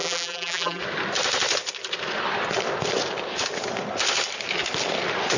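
Short bursts of full-automatic fire from M16/M4-type carbines, about six bursts roughly a second apart, with other gunfire going on between them.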